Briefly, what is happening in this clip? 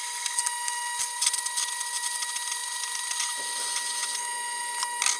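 Tormek sharpening machine's motor running with a steady high whine. A tungsten carbide fly cutter is held to the turning wheel, grinding its top face, and rasps against the wheel in short strokes a few times.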